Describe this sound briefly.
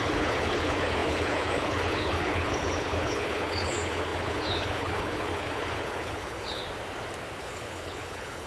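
KiHa 183 series diesel train running past and fading steadily into the distance.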